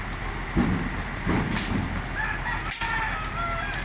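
A rooster crowing in the background, one drawn-out call starting about two and a half seconds in, over a low rumble.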